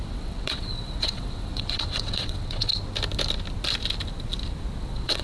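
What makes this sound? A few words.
crow beak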